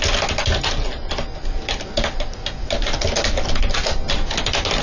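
Computer keyboard typing: quick, uneven runs of keystrokes as code is entered.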